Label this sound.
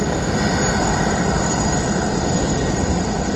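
jet engine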